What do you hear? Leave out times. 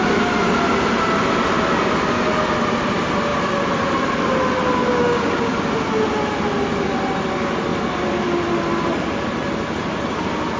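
Airbus A321neo with Pratt & Whitney PW1100G geared turbofan engines on final approach: a steady rumble under a high whine that holds one pitch.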